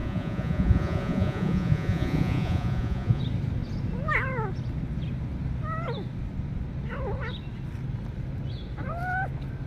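Kitten meowing four times in short calls, the last one longer and held, over a steady low rumble.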